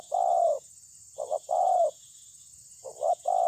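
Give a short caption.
Spotted dove cooing over and over.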